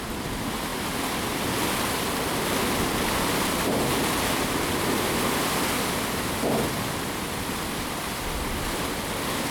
二崁村, Xiyu Township - wind and the tree
Small village, Wind
Zoom H2n MS+XY
Penghu County, Xiyu Township